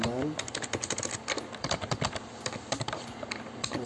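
Computer keyboard typing: quick runs of key clicks coming in clusters. A person's voice is held briefly at the start and again near the end.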